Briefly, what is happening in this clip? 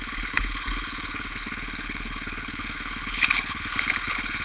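Can-Am sport quad's engine coming off the throttle.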